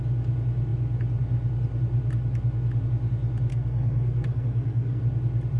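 A steady low hum, with a few faint, sharp metallic ticks from a lock pick working the pins of a Mul-T-Lock Junior cylinder held under tension.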